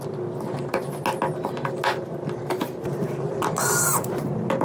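Small sharp clicks and taps of smartphone shield and plastic parts being handled, the sharpest about two seconds in, then, near the end, a brief whir of an electric precision screwdriver driving out a screw.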